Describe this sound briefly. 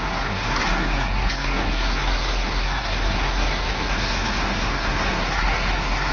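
Diesel engine of a truck-mounted crane running steadily, driving the hydraulic crane as it lifts a boat, with a strong low hum.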